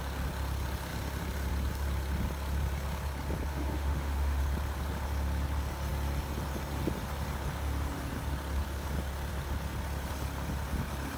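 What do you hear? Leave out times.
Steady low rumble of a moving vehicle, engine and tyre noise on wet asphalt, heard from the vehicle that is filming.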